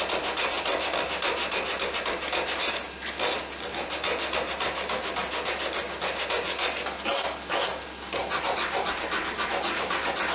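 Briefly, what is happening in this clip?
Hand work on a small butternut carving.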